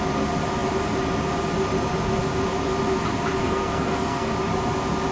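Mabru SC7DC 12-volt DC marine air conditioner running under test, a steady mechanical hum with a few held tones and no change in pitch.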